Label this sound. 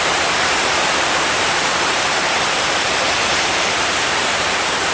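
rain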